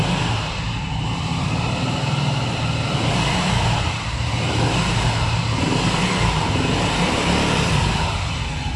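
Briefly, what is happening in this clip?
Dinamo Molotov 200cc buggy's four-stroke, air-cooled single-cylinder engine running steadily.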